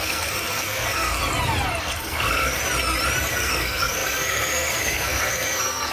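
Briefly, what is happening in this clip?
Corded electric drill running as it bores into the wall, its motor pitch sliding up and down.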